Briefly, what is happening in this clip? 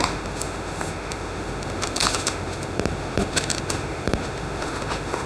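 Plastic audio cassette case opened and the cassette taken out and handled. There are sharp plastic clicks and clacks.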